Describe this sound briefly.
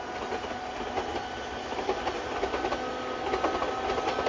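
Narrow-gauge electric train with nose-suspended traction motors running past: the motors give a steady whine over the clatter of wheels on the rails, both getting louder as the train comes closer.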